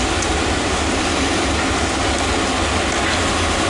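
Steady low hum under an even hiss, with a couple of faint, short clicks.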